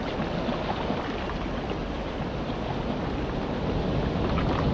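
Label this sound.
waves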